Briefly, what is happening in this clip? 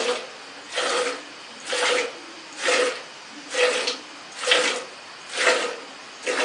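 Milk squirting into a steel bucket as a cow is milked by hand.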